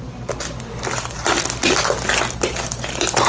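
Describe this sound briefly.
Hands kneading and squeezing sticky homemade slime in a plastic tub: irregular wet squelches with many sharp little pops and clicks.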